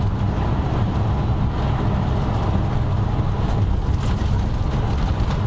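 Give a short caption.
Steady low rumble of a moving bus, engine and road noise heard from inside the passenger cabin, with a few faint light rattles.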